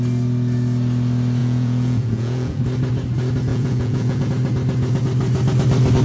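Car engine running loud and steady, then from about two seconds in its note turns rough and rapidly pulsing, growing louder toward the end as it revs.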